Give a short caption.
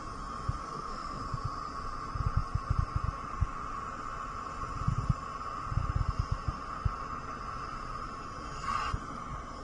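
Dental suction running with a steady hiss-like whir.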